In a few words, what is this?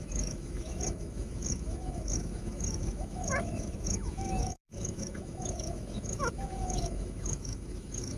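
cricket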